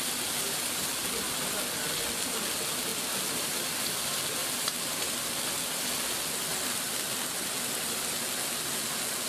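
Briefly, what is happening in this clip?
Beef patties and an egg sizzling steadily on a hot flat-top griddle, a dense crackling hiss.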